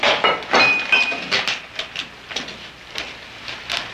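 Irregular scraping and clicking of objects being handled, densest in the first second and a half with a short squeak about a second in, then scattered light ticks.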